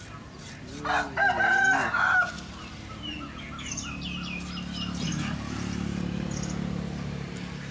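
A rooster crowing once, loud, about half a second in, followed by fainter short bird calls. A low steady hum swells and fades underneath.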